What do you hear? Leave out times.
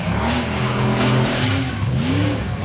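Pro-class tuff truck's engine racing at high revs across the dirt course, its pitch rising and falling several times as the throttle is worked.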